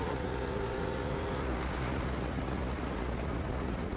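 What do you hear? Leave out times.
Aprilia RSV4 Factory 1100's V4 engine at full throttle through the gears, its pitch rising steeply.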